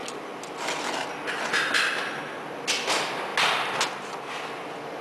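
Sharp metallic knocks of a brass drift striking a large spherical roller bearing, about half a dozen irregular blows roughly a second apart, each with a short ring, stopping near the end.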